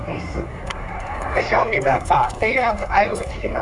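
Voice of an AM radio broadcast picked up by a crystal radio, heard at a lower level than the narration, with a continuous run of speech. At this moment the radio's detector is an HSM-2850 diode.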